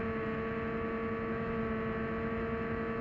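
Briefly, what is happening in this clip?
Delta Ray RC airplane's electric motor and propeller whining at a steady pitch over rushing wind, heard from a camera on the plane.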